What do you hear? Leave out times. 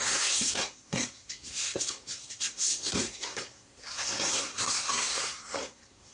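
A handheld corner punch cutting the corners of kraft cardstock: a series of sharp clicks at irregular intervals, with paper rustling and scraping as the card is turned and handled between cuts.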